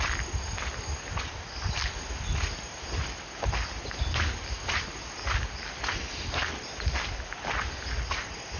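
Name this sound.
footsteps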